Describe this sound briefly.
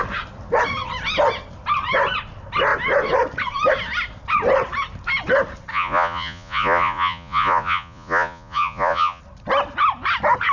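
Chihuahua barking territorially in rapid, high-pitched yaps.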